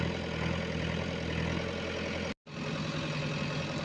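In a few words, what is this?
backhoe loader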